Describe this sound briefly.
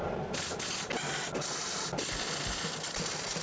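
A metal-cutting band saw running through steel bar stock.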